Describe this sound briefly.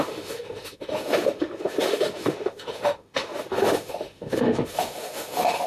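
Paper wrapping being unwrapped by hand from a mug, rustling and crinkling in irregular bursts.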